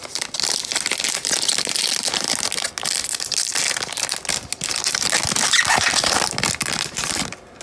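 A Panini Prizm football card pack's wrapper being torn open and crinkled by hand, a dense crackling rustle that stops abruptly about a second before the end.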